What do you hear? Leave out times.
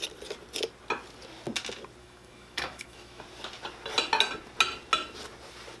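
A steel knife blade prying and scraping under a boot's metal heel rim and along the leather sole, making irregular small metallic clicks and clinks.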